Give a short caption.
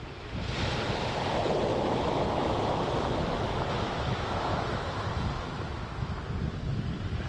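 Small waves breaking and washing over a pebble beach.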